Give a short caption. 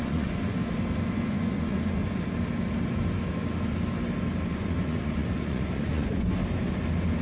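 Scania K230UB single-deck bus with its diesel engine and ZF automatic gearbox, heard from inside the passenger cabin while cruising: a steady engine drone with road and tyre noise.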